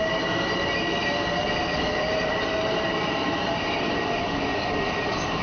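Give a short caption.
Metro-North electric multiple-unit train running past and away, a steady rumble of wheels on rails.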